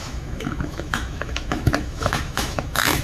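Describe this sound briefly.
Plastic cable tie being threaded and pulled tight around a bicycle's handlebar stem to hold a wicker basket: scattered sharp clicks.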